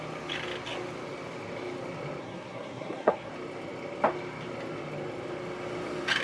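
Metal spatula scooping pork filling from a stainless steel pan: brief scrapes about half a second in and near the end, and two sharp ringing taps of metal on metal around the middle. A steady machine hum runs underneath.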